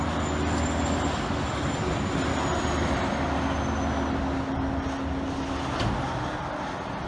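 Semi-truck diesel engine running with a steady low drone, over which a thin, high-pitched turbo whistle slowly falls in pitch and fades out about four and a half seconds in, amid road traffic noise.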